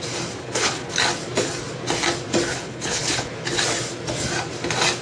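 A spatula scraping and stirring broken wheat (dalia) as it roasts in a non-stick pan. The grains rasp against the pan in short strokes about twice a second.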